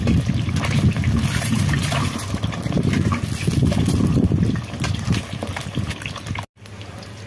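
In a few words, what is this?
frying eggs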